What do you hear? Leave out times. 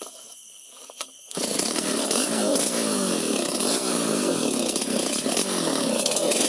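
Stihl chainsaw being started.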